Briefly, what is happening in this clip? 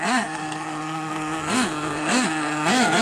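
Small nitro engine of an Ofna RC monster truck running, blipped up and down in short repeated revs.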